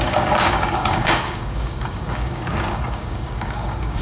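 Steel floor jack rolled across a concrete floor, its casters rumbling and rattling, with a sharp clank about a second in.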